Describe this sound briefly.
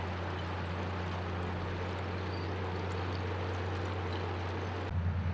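Komatsu D85E bulldozer's diesel engine running steadily under load with a deep hum.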